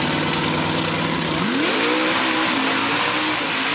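Lifted mud-bog pickup truck's engine held at steady revs, then revving up sharply about one and a half seconds in and surging up and down as the truck drives into the mud pit, its tyres churning mud.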